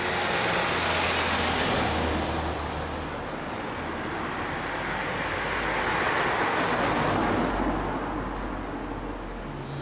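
Two cars passing close one after the other, their tyre and engine noise swelling and fading: the first about a second in, the second about six and a half seconds in.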